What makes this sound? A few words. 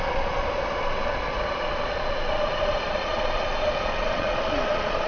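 train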